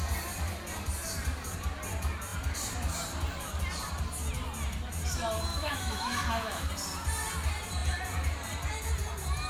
豐年公園, Beitou, Taipei City - Community party
Community party, Sony PCM D50 + Soundman OKM II